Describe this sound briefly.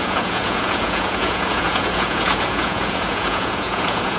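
Steady rain falling on wet pavement, with scattered drops ticking.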